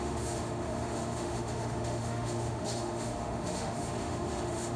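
A steady background hum with a few faint, short scuffs and taps scattered through it, from boxers moving on a concrete floor. There is no loud punch impact.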